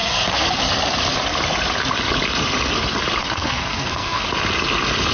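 Fish frying in hot oil in a wide pan: a steady sizzle with scattered sharp pops.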